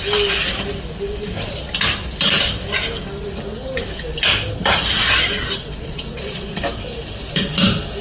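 A metal spoon stirs and scrapes a thick lamb and onion curry in a stainless steel pot, knocking sharply against the pot several times, with two knocks close together near the end the loudest.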